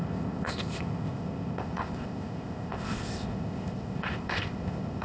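Chalk on a blackboard: a handful of short, irregular taps and scrapes as lines and arrowheads are drawn, over a faint steady hum.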